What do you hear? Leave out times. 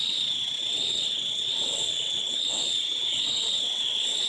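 Fire alarms sounding together in one continuous high-pitched tone that wavers slightly, with no on-off pattern.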